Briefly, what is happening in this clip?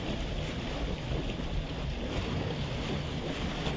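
Low, steady rumble of a flybridge motor yacht's twin engines running at low speed as the boat is maneuvered slowly into a slip, with wind on the microphone.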